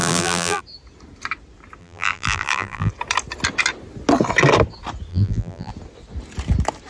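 A loud rushing hiss cuts off suddenly about half a second in. After it, small die-cast toy cars give scattered light clicks and clacks as they are handled and set down.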